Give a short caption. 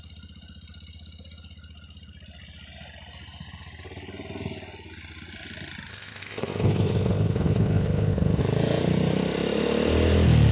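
Motorcycle engine and road noise heard from the bike itself.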